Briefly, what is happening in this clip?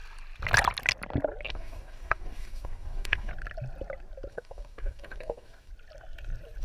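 Sea water splashing and gurgling around an action camera held at the surface as it dips under and comes back up, with irregular splashes and knocks over a low rumble.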